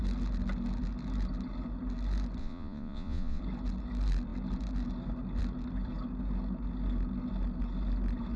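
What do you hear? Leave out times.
Noise of a bicycle being ridden: a loud, steady rumble with constant small clicks and rattles from the bike.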